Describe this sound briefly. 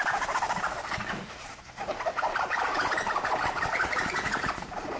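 Fingernails scratching a small zippered fabric case in quick, dense strokes.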